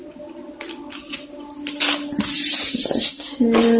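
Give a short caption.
Parchment paper rustling and crinkling as sheets are handled and laid flat, in a few separate bursts with quiet gaps between.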